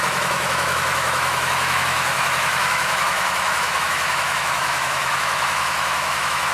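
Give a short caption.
A few sharp clicks.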